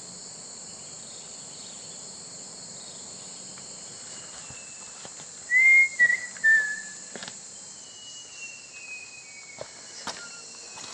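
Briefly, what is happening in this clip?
Steady high-pitched drone of rainforest insects. Over it come three sets of whistled calls that slide downward in pitch.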